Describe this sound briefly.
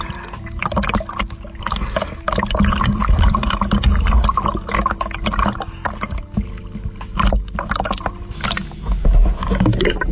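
Sea water sloshing and gurgling against an action camera at and below the surface, with many irregular knocks and splashes.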